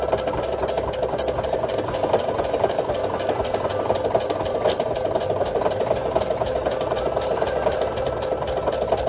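Electric sewing machine running steadily, stitching through sew-on Velcro tape and the fabric beneath it in a fast, even run of needle strokes.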